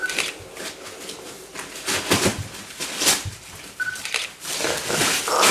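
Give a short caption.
Newspaper and blankets rustling and crinkling in irregular bursts as a dog shifts and works at its bedding with its mouth.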